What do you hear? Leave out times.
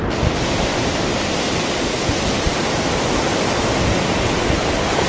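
Ocean surf rushing steadily, with wind buffeting the microphone.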